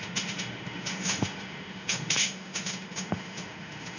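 Dry twigs crackling and snapping, with a few sharp snaps scattered irregularly, as kindling is handled for a cooking fire.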